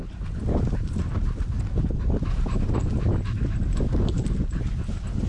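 Dogs panting and rapid irregular footfalls and thumps of running through long grass, over a low rumble of wind on the microphone.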